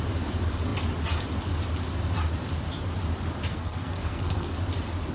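Steady low hum of an oven fan, with scattered soft clicks and squishes of a spoon spreading mashed sweet potato in a baking pan.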